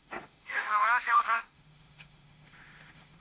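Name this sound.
voice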